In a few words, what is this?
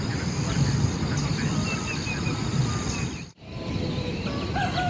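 outdoor ambience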